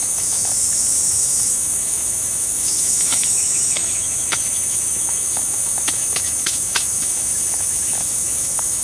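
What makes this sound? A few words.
insects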